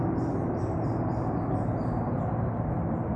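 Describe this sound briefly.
Woodland ambience: a steady low drone of distant engines.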